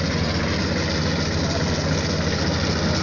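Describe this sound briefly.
Kubota DC35 rice combine harvester running steadily as it cuts and threshes standing rice: the diesel engine's even drone and the machinery working under load.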